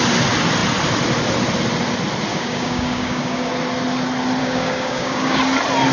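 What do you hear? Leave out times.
Jet ski engine running at high revs, a steady whine that fades slowly as the craft pulls away, over a steady rushing hiss of spray and wind.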